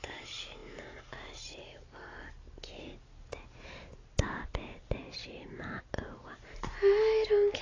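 A woman whispering softly close to the microphone, with a few sharp clicks around the middle. About a second before the end her voice turns into soft voiced singing on a few held notes.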